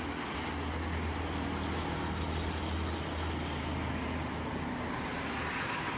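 Intercity buses' diesel engines running with steady road traffic noise: a deep engine drone over an even hiss, easing off about five seconds in. The sound drops suddenly near the end.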